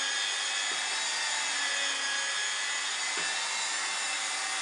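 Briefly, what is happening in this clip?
Electric rotary car polisher whining as its foam pad buffs cutting compound into the paint.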